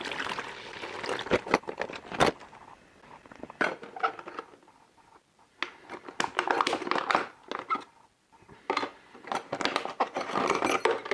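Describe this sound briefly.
Crumpled plastic bottle crinkling and crackling in bursts as it is handled and squeezed, with liquid pouring from it into a plastic tub.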